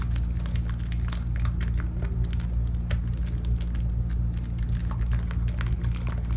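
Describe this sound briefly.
Soapy hands lathering a bar of cocoa butter soap: wet squishing with a fine crackle of popping foam.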